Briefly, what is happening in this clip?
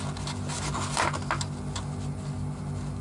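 Self-adhesive photo paper being pressed and smoothed by hand onto construction board.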